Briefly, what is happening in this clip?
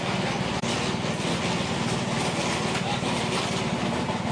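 A small engine running steadily, with a fast even pulsing.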